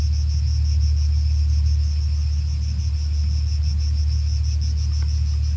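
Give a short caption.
Insects chirring steadily in grass: a continuous high, finely pulsing trill, over a steady low rumble.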